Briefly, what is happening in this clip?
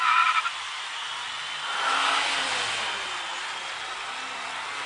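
A car engine running and revving.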